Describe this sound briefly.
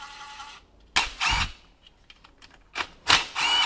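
Wrench and ratchet clicking and clinking on steel cylinder base nuts as they are worked loose on a Honda CR500 two-stroke engine, with a rapid run of ratchet clicks and several sharp metallic clinks that ring briefly.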